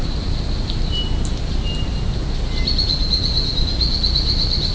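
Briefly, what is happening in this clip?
Forest ambience through a trail camera's microphone.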